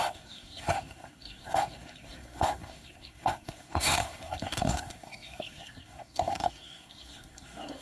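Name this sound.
cleaver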